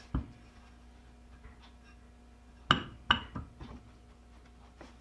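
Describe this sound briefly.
Steel parts of a Skinner Junior three-jaw lathe chuck clinking against each other as they are handled and fitted together.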